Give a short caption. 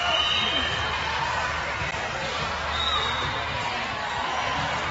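Indoor volleyball gym ambience: balls being struck and hitting the hardwood floor, short high-pitched squeaks scattered throughout, and echoing voices of players and spectators.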